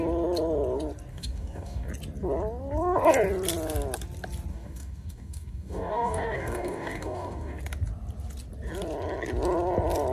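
Cats meowing in four long, wavering, drawn-out calls while they crowd a bowl of raw fish, with faint short clicks between the calls.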